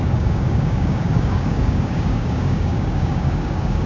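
Steady low rumble and rushing noise of a Thames Clipper riverboat under way.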